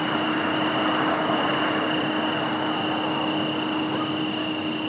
SBG, Roc Llarg - noche
Ambiente nocturno en el mirador de Roc Llarg, a unos 900m de altitud, con una de las vistas mas amplias de la plana de Vic.
Gurb, Spain